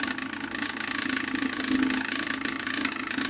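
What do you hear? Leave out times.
Magnetic stir plate running with its stir bar spinning in a glass flask of liquid.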